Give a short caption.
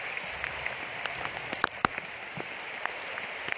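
Heavy tropical rain falling on a river's surface: a steady hiss with many sharp drop impacts scattered throughout.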